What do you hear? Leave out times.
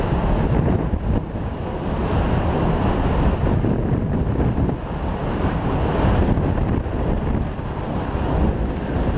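Wind buffeting a GoPro's microphone during a fast ski run, a loud rushing roar mixed with the hiss of skis on hard snow.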